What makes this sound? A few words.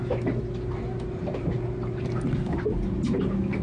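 handling noise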